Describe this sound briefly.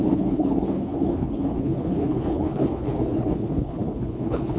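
Flipper 630HT motorboat's engine running steadily at low speed: an even, unbroken hum.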